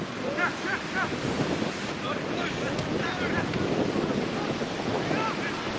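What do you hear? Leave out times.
Wind buffeting the microphone in a steady rumble, with short, scattered distant shouts from the pitch.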